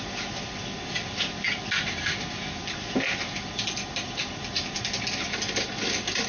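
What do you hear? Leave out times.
Scattered light clicks and taps of 3D-printed plastic replica gun parts being fitted together and handled, with a small hand tool against the plastic.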